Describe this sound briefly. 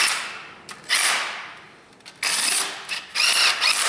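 Cordless power tool spinning new cylinder head bolts down into a Toyota 2AZ-FE engine block to snug them before torquing, in about ten short whirring runs one after another, one per bolt. The first runs are the longest.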